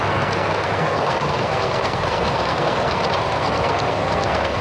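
Model trains running on a layout's track: a steady rolling rumble with rapid light clicking.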